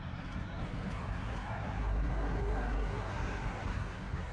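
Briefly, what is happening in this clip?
A motor vehicle drives past on the road.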